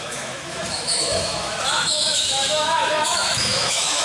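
A basketball bouncing on a hardwood gym floor: two dull thuds about two seconds apart, ringing in a large hall. High squeaks, typical of sneakers on the court, come in from about halfway through.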